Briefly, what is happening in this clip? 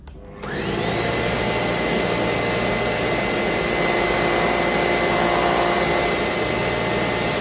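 Jimmy BX7 Pro UVC bed vacuum cleaner switched on with a click, its motor spinning up within a moment to a steady high-pitched whine over a rush of air.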